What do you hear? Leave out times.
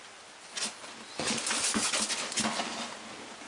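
Hands rubbing and pressing soft foam mask parts together.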